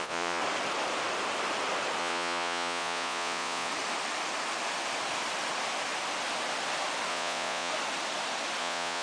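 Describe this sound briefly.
Creek water rushing over rock ledges and small cascades into rock pools: a steady, unbroken rushing.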